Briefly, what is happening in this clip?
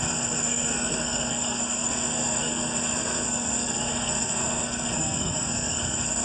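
Tractor engine idling steadily, with a constant low hum.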